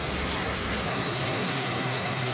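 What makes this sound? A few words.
truck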